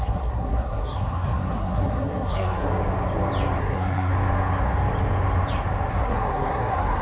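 Steady low outdoor rumble, with a bird chirping about five times, each chirp short and falling in pitch, one to two seconds apart.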